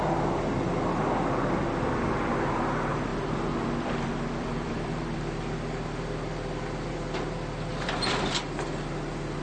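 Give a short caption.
Vehicle engine running, sped up eightfold, as an Infiniti G35 coupe is driven up onto a car-hauling trailer.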